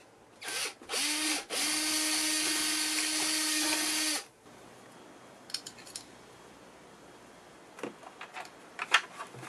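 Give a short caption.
Cordless drill boring screw holes into a rocket's airframe.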